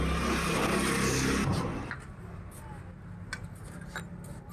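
A motor vehicle passing close by, its engine and road noise swelling to a peak about a second in and fading away by two seconds. A few faint clicks follow.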